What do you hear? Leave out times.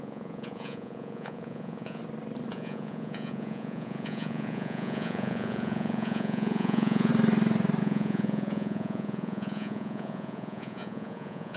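Street traffic.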